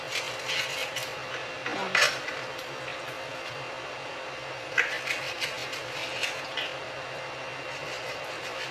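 Knife cutting raw salmon into pieces on a cutting board: scattered light taps and scrapes against the board, with a few sharper knocks about one and a half and four and a half seconds in.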